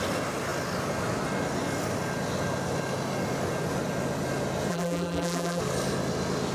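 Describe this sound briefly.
Double-stack intermodal train rolling past, steel wheels on rail.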